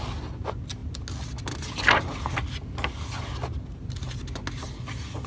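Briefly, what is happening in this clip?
Paper pages of a softcover sketchbook being turned by hand, rustling and swishing again and again.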